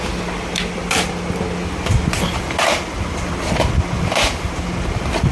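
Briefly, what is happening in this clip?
Plastic DVD cases being handled, opened and shut, giving sharp clicks and snaps at irregular intervals, with a low steady hum underneath.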